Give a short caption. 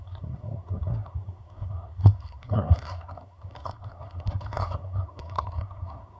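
Baseball card pack wrapper crinkling and tearing open, with packs and cards shuffled in the hands in a run of irregular clicks and crackles. A few dull knocks from the handling stand out.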